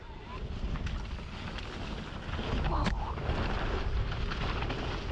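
Wind buffeting a ride-mounted camera's microphone as a Canyon Spectral:ON e-mountain bike runs down a dirt forest trail, with tyre rumble and the bike clattering over bumps. The rush grows louder about half a second in and again around halfway, where a sharp knock stands out.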